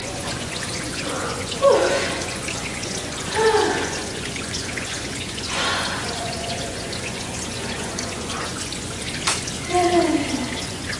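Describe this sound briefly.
Water of a small waterfall trickling and pouring down the rock of a slot canyon, a steady splashing hiss. A few faint, short falling voice sounds come through it, and there are a couple of light knocks.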